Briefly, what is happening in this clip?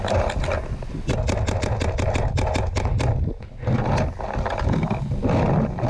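Paintball markers firing.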